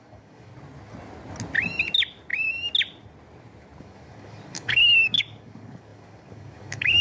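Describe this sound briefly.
Caged prenjak singing in full voice: loud, sharp, rising chirp notes, given singly and in quick runs of three to six.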